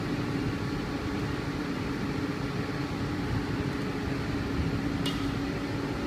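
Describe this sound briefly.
Steady machine hum from a conveyor-fed laser marking machine running, with a few faint, light ticks now and then.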